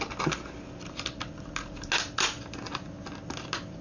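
Small hard-plastic clicks and taps as an orange missile is pressed into the launcher of a 1987 Kenner M.A.S.K. Billboard Blast toy, the two loudest clicks coming close together just after two seconds in.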